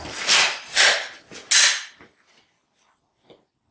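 Handling noise as a pistol is picked up and raised to aim: a knock, then three short rustles of movement, and a faint click near the end.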